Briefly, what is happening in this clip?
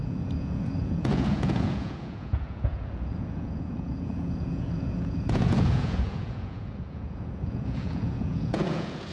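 Aerial firework shells bursting at a distance.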